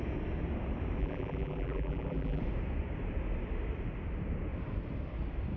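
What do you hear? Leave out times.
Embraer KC-390's twin turbofan engines at takeoff power, a steady jet noise that slowly fades as the aircraft climbs away, heavily buffeted by wind on the microphone.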